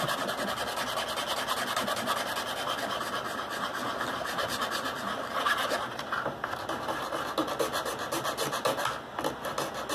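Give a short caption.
A small hand file scraping along the cut edge of a piece of thin oyster-tin metal in quick, light strokes, filing the edge flat.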